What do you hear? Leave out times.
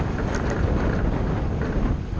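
Ford shuttle bus under way: steady engine and road noise, with frequent short rattles and knocks.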